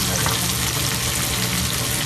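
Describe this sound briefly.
Sliced onion and ginger sizzling in hot oil in a wok while a spatula stirs them, with faint crackles and a steady low hum underneath.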